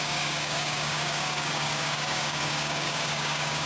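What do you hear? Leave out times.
Wood chipper's engine running steadily at high speed with a deep, even hum.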